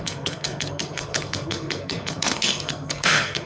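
White slime being squished and poked in the hand, making a quick, regular run of crisp clicking pops, about six a second. A few louder, longer squishes follow near the end.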